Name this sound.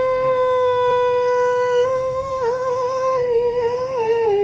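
voice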